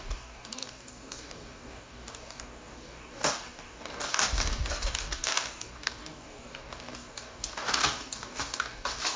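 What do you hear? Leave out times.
Plastic instant-noodle packets crinkling as they are handled, in several bursts of rapid crackly clicks.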